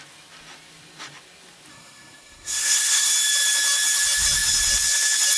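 A compact trim router switched on about two and a half seconds in, running at full speed with a steady high whine as it cuts into the wood, with a short low rumble about midway through the run. A few faint knocks come before it starts.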